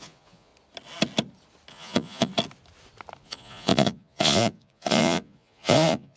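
Makita 18 V cordless impact driver driving screws through a wooden batten, in about seven short trigger pulls, its motor whine rising and falling with each one.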